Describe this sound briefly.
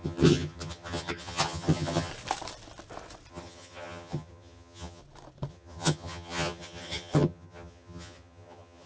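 A Triple Threads football card box being opened and its cards handled: packaging tearing and crinkling, with scattered sharp taps and clicks of cardboard and cards.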